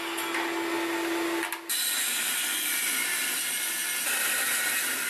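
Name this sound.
power saw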